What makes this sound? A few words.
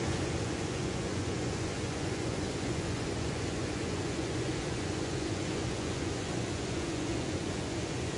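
waterfall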